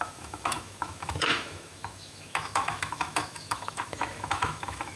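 Small clicks and taps on a plastic switch board as a wire is fitted to a switch's screw terminal and a screwdriver tightens the terminal screw. A sharper click comes about one and a half seconds in, and a quicker run of small clicks follows from about halfway.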